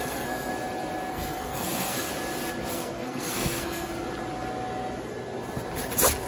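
Electric blower fan of an inflatable Halloween archway running steadily, with a faint steady motor whine over the rush of air. A sharp knock comes near the end.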